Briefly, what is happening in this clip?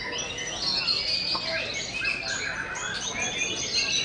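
Several caged white-rumped shamas singing at once: a dense, unbroken mix of rapid whistles, trills and chattering phrases from competing birds.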